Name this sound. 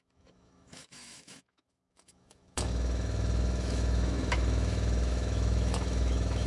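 air hammer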